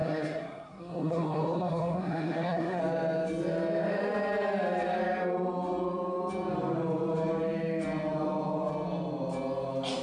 Cârțișoara, Romania - Sunday Mass
Sunday Mass at an Orthodox church in a small village. Recording made with a Zoom h2n.